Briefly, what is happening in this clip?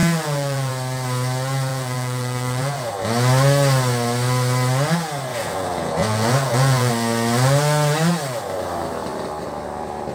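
Newest 258 top-handle two-stroke chainsaw with a new Husqvarna chain cutting old teak wood. The engine pitch dips and recovers several times as the chain bites and bogs under load.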